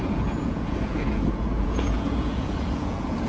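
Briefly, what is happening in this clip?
Road traffic and vehicle engines heard from inside a parked car.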